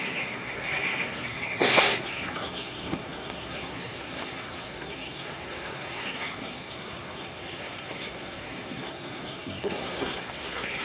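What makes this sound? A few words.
bird calls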